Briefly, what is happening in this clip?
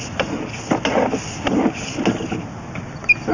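Sewer inspection camera's push cable being fed down the line by hand.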